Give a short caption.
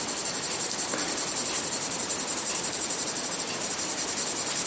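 Powder-blue Prismacolor colored pencil shading on paper in quick, even back-and-forth strokes, a steady scratching rub.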